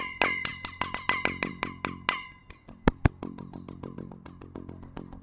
Taka-Töölö, Helsinki, Finland - Playing Sibelius Monument with hands
Binaural recordings. I suggest to listen with headphones and to turn up the volume.
Here I'm doing some "sound-tests" with Sibelius' monument. It's like a giant organ made with cylindrical metallic tubes, but it sounds good.
Recordings made with a Tascam DR-05 / by Lorenzo Minneci